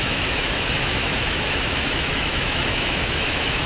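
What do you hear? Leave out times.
Steady, even hiss of background noise, the recording's noise floor, with no other sound standing out.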